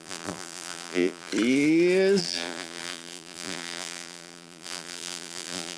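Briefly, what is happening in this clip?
Bubble wrap and plastic packaging crinkling and rustling as it is handled and pulled apart.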